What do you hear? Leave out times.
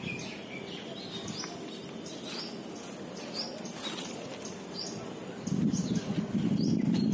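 Small birds chirping over and over in short, high notes, with several louder bursts of rustling and scraping in the branches as kittens clamber about the tree.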